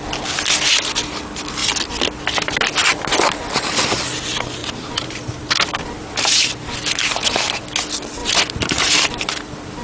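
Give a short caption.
Irregular rustling, crackling and clicking as packaging is handled: a cardboard box, a paper booklet and polystyrene packing pieces shifted about, with plastic parts knocking together.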